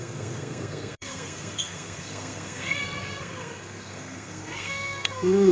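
A cat meowing: two short, high meows that rise and fall, about three and five seconds in, then a louder, lower one near the end.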